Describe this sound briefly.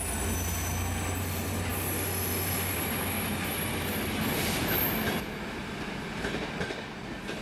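A Class 67 diesel locomotive's two-stroke V12 engine drones as it passes, hauling a rake of coaches that click over the rail joints.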